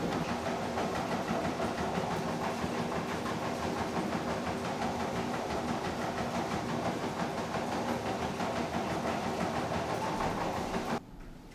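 Motorized treadmill running with a small dog walking on its belt: a steady motor whine with a fast clatter from the belt. It cuts off suddenly near the end.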